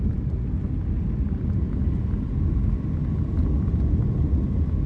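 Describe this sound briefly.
Subaru Outback driving on a gravel dirt road.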